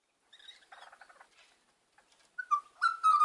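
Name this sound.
butcherbird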